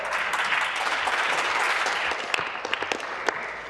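Applause from a chamber of legislators: a dense patter of clapping that thins out about three seconds in, leaving a few scattered claps.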